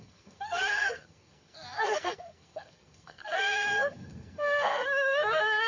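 A boy crying aloud in several sobbing wails, the last one long and held, starting about four and a half seconds in.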